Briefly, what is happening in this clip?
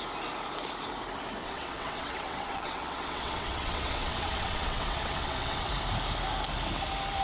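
Heavy rotator wrecker's diesel engine running steadily.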